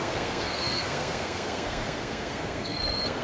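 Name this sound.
killdeer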